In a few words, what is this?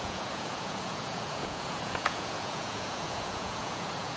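ambient noise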